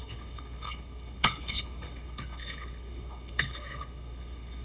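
A metal fork clinking and scraping against a dinner plate several times while cutting food, the sharpest clink about one and a half seconds in, over a low steady hum.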